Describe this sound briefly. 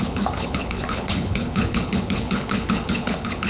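A fork beating egg and cream in a small stainless-steel bowl: quick, regular clinks of the tines against the metal as the egg wash is mixed.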